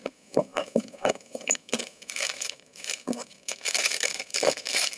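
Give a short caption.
Plastic treat bags and small sachets crinkling and rustling in the hands, broken by many sharp clicks and taps as hamster treats are tipped into a small glass dish and packets are packed into a clear plastic storage box.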